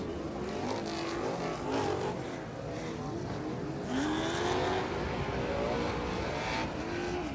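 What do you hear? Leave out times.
Pro 2 short-course off-road race truck's V8 engine revving on a dirt track.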